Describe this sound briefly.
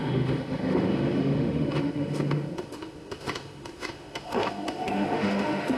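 Kitchen handling noises: low rubbing and rustling.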